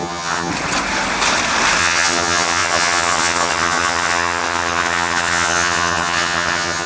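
Ineos Grenadier off-road vehicle running through a muddy, water-filled track, its tyres churning and splashing water over the engine noise as a steady rushing sound that cuts off suddenly near the end.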